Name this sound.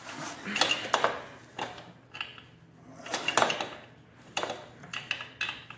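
motorcycle shock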